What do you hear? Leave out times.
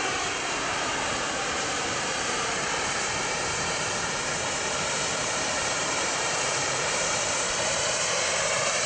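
Turbine engines of two radio-controlled model jets running at high power as they hover and manoeuvre: a steady, loud jet hiss whose tone sweeps slowly up and down in waves as the jets move about.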